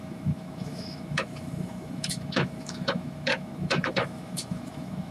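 Light clicks and taps of hard plastic graded-card holders being picked up and set down against one another on a table, about ten at irregular intervals, over a faint steady hum.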